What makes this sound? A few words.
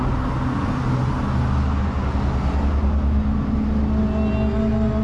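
car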